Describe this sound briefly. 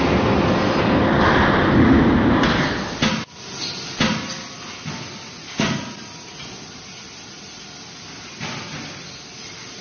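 A C92K-series CNC fully-hydraulic forging hammer striking a red-hot workpiece in a closed die.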